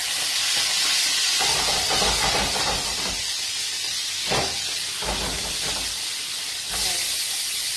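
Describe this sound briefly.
Pieces of asparagus stalk browning in hot oil in a frying pan, a steady sizzle, with a scattering of short clinks and knocks of pans and utensils.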